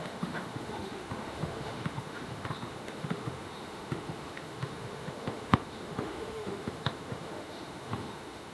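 Footsteps on hard paving with scattered small clicks and knocks, and one sharp knock about six seconds in.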